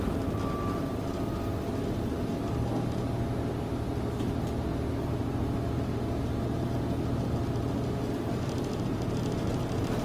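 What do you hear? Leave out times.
Volvo B7TL double-decker bus running on the road, heard from inside the lower deck: the six-cylinder Volvo D7C engine and drivetrain give a steady low drone, with a faint whine that comes and goes.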